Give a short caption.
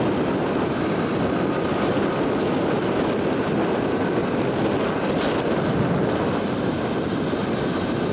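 Steady drone of a small harbour workboat's diesel engine running under way.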